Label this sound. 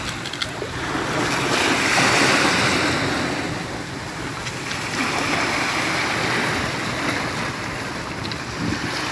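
ocean waves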